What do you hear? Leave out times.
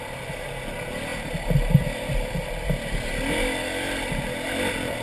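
Dirt bike engine running as the bike is ridden over a rough trail.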